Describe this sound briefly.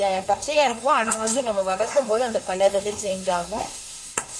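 Perforated steel spatula stirring and tossing grated carrot in a stainless steel kadai, scraping against the pan over the sizzle of the frying.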